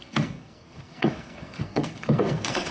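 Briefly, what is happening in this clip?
A door opening and shutting, and a man's heavy, uneven footsteps thudding and scuffing on the floor as he lurches about. A series of irregular sharp knocks.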